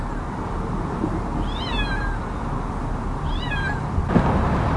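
A kitten mewing three times, short high-pitched mews about two seconds apart, each falling in pitch.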